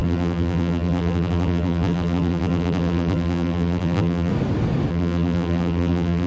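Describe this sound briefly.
Steady in-flight cabin noise of an Airbus A319: a loud, even low rumble of engines and rushing air, heard from a window seat beside the wing.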